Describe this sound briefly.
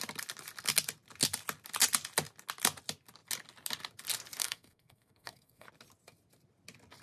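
Plastic album pouches crinkling and tearing as they are opened, mixed with rapid light clicks and clacks of plastic CD jewel cases being pulled out and set down on a wooden table. The handling comes in two busy stretches with quieter gaps between.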